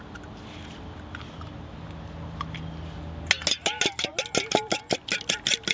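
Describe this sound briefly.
Eggs being beaten in a stainless steel mixing bowl.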